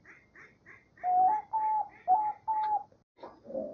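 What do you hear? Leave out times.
Diamond dove cooing.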